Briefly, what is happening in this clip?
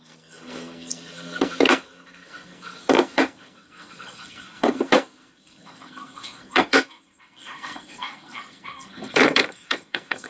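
Solid wooden boards knocking and clacking against each other and the table as they are set down and shifted, about eight sharp knocks at irregular intervals with softer scraping and handling noise between them.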